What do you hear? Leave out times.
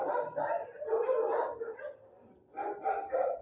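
Dogs barking in a shelter kennel block, several at once in bouts with brief lulls.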